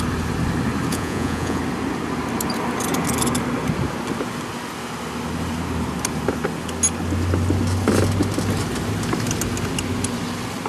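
Scattered light metallic clinks of a wrench and locking pliers working the lock nut and adjuster screw of a GY6 150cc engine's valve, over a low steady hum.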